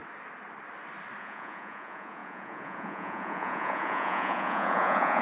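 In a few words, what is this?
car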